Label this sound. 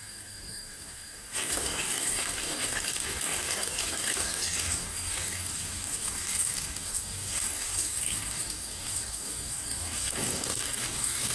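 running water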